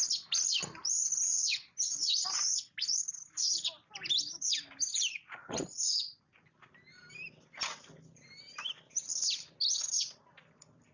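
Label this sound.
monkey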